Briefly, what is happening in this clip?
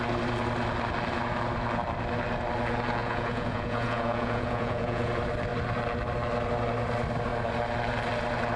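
A search-and-rescue helicopter running low over the sea, its rotor and engines giving a loud, steady drone that does not change.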